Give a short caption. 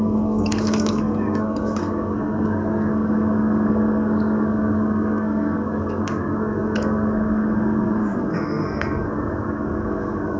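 CFR electric locomotive running with a steady hum made of one strong low tone and several higher ones, with scattered short metallic clicks.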